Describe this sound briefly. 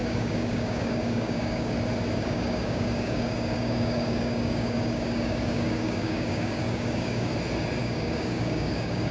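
Steady, loud machinery noise of a ship's engine room.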